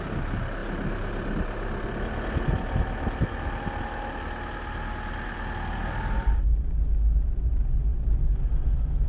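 Car driving slowly on a dirt road, engine and tyre noise heard from inside the cabin. About two-thirds of the way through, the sound changes suddenly to a heavier low rumble.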